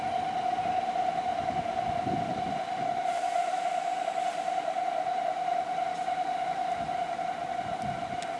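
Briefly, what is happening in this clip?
A low-floor electric tram running past with a fluctuating low rumble, under a steady high-pitched tone that holds one pitch throughout.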